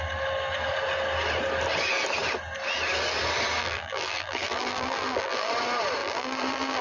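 Small electric motor and gearbox of a radio-controlled dump truck whining as it drives, rising, holding and falling again about once a second as the throttle is worked.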